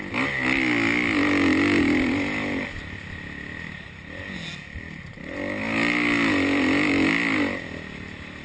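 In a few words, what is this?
dirt bike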